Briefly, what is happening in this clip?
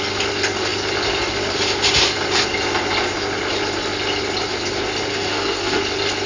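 Hoover CA232 front-loading washing machine in its rinse: water sloshing and splashing with the laundry in the drum, over a steady low motor hum.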